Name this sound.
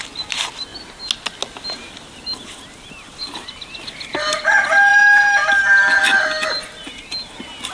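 rooster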